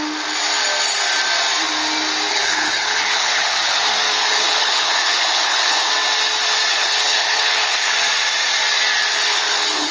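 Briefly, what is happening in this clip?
A JCUT-1530X CNC router's toothed saw-blade attachment running steadily, cutting a white board into strips as the gantry moves.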